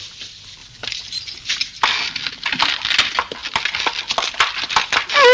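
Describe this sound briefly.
A donkey braying on an old film soundtrack.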